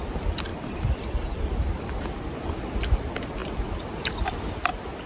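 A person chewing a mouthful of grilled barbecue, with wet mouth smacks and sharp clicks, most of them bunched in the second half.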